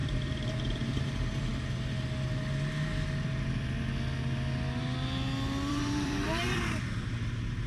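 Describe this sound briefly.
Snowmobile engine running steadily at low speed.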